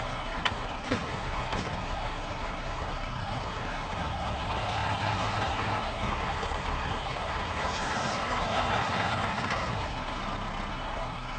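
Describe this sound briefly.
1930 Ford Model A pickup's four-cylinder engine running, heard from inside the cab while driving slowly. It is loud because there is no air cleaner on the carburetor.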